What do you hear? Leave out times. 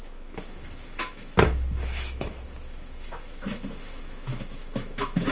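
Hands handling a trading-card hobby box on a table: scattered rustles, taps and knocks, with a few dull handling thumps.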